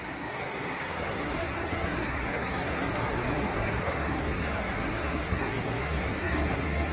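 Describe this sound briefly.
Steady rushing noise of a whitewater river in the canyon below.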